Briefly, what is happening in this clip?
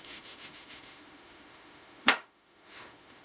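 Chef's knife cutting a pineapple on a plastic cutting board: the blade knocks on the board and slices through rind and flesh in irregular strokes.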